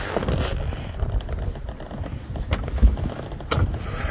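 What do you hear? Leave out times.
Wind rumbling on the microphone aboard a small sailboat.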